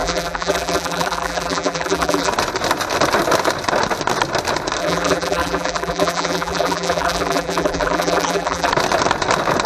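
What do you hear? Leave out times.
Heavy rain drumming steadily on a car's roof and windscreen, heard from inside the cabin over the car's engine and tyre noise on the wet road.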